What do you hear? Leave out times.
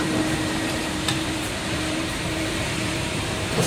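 Steady machine hum and hiss, with a few faint light clicks of the steel wire fryer basket being handled on its hook.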